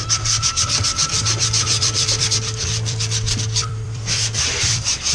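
Hand sanding the inside of a plastic kayak hull through its stern hatch: quick, even back-and-forth scrubbing strokes, about eight a second, with a short pause a little after the middle before a second short run. The interior is being roughened so spray foam will adhere.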